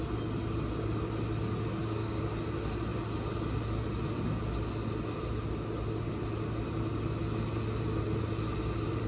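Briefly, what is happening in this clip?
Boat motor running steadily at low speed, a constant low hum.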